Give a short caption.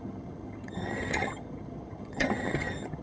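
Ishikawa-type stirring mortar grinder running a test with water in its bowl.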